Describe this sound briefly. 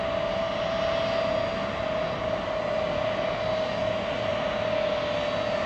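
Lockheed C-5 Galaxy's turbofan engines running while the aircraft taxis: a steady whine over a broad rush of engine noise, growing slowly louder.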